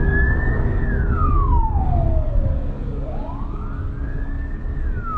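Ambulance siren wailing: one tone rising and falling slowly, a full rise and fall about every three and a half seconds, over a steady low road rumble inside the car.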